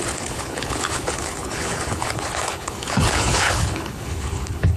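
Water lapping and splashing against a sailboat's hull, with a bigger splash about three seconds in, light clicks, and a couple of low thumps.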